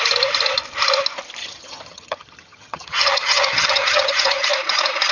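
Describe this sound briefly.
Water from a pipe pouring and splashing over plastic toy guns as hands rub and scrub them, with small clicks and clatter of plastic being handled.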